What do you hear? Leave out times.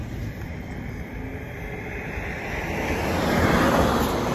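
A large truck's engine running steadily with a low hum.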